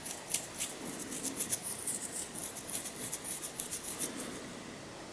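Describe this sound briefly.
Long fingernails scratching a flaky, dandruff-covered scalp through the hair.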